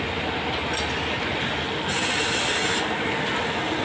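Pegasus W600PC flatlock (coverstitch) sewing machine running steadily while hemming the bottom of a T-shirt, against steady workshop machine noise. There is a click about a second in and a brief hiss about two seconds in that lasts about a second.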